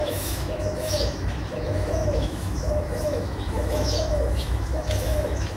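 A dove cooing in a run of short, evenly spaced notes, with faint high bird chirps now and then and a low steady rumble underneath.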